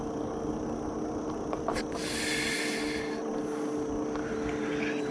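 Electric hub motor of a Juiced Scrambler e-bike whining at a steady pitch while cruising. A couple of light clicks come just before two seconds in, followed by a brief hiss lasting about a second.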